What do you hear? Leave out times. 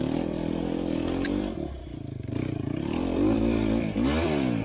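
Off-road dirt bike engine revving up and easing off again and again as it is ridden.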